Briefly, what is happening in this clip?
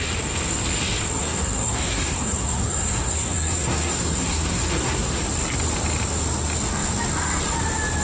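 Steady high-pitched chirring of insects in a field, crickets or similar, with faint intermittent rustles of paraglider nylon being bundled.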